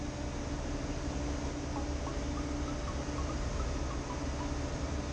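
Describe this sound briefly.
Ship's engine room machinery running: a loud, steady din with a constant hum, unchanging throughout.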